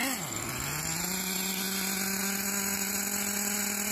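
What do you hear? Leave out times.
Small two-stroke glow engine of a nitro RC truck running during break-in. Its pitch climbs in short bursts as the throttle is blipped, several times.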